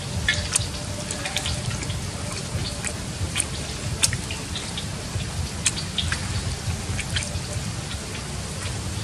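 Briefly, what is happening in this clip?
A person eating cooked water snake: wet chewing and lip smacks with irregular sharp clicks as the meat is bitten and torn, over a steady low rumble.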